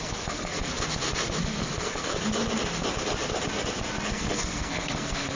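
Pencil shading on sketchbook paper: quick, regular back-and-forth strokes, several a second.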